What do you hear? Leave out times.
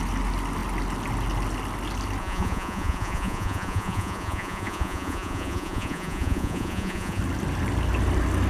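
Several water jets of a round stone fountain splashing steadily into its basin.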